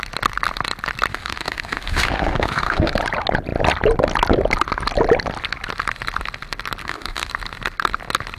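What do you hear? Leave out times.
Heavy rain pelting the sea surface, a dense crackling patter close to the microphone.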